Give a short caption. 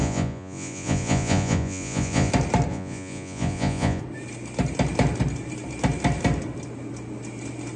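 Shop-built 30-pound pneumatic power hammer (Bulldog 30 utility air hammer design) hitting very fast on a red-hot steel bar.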